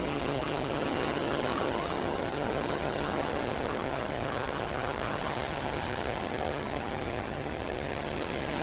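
Ocean surf breaking and washing up on a sandy beach, a steady rush of water, with wind buffeting the microphone as a low rumble that eases for a few seconds about six and a half seconds in.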